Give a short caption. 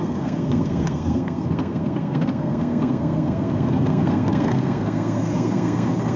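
Car interior while driving on a country road: a steady low rumble of engine and tyres.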